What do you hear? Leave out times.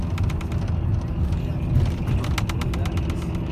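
Steady low road and engine rumble heard inside a moving vehicle at highway speed.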